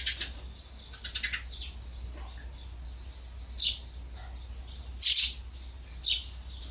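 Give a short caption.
Eurasian tree sparrows chirping: many short, high chirps come irregularly throughout.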